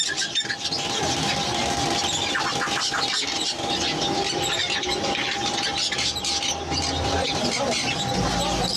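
Caged parrots, among them rose-ringed parakeets, chattering with many short squeals and squawks over a busy background, with a steady thin tone running underneath.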